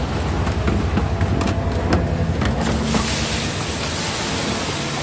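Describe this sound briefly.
Concrete mixer pump's engine running steadily on the job site, a low mechanical drone, with a few sharp knocks.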